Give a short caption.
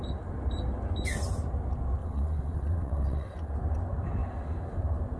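Steady low mechanical rumble of a truck fuelling station.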